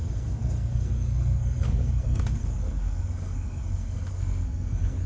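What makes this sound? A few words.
bus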